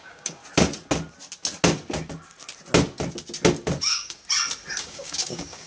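Small terrier-type dog giving short barks and whimpers as it mouths and paws at an open laptop, with a string of sharp knocks from its teeth and paws on the screen and keys.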